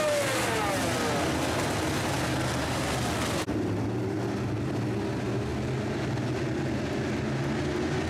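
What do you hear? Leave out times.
IMCA Modified dirt-track race cars racing, a pack of engines revving with pitches rising and falling as the cars pass.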